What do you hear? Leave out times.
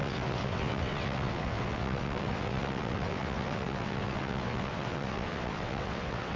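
Shallow river flowing fast over a stony, gravelly bed: a steady, even rushing of water.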